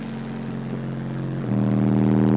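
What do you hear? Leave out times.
Four 18-inch Sundown XCON subwoofers playing loud bass inside a closed truck, heard from outside.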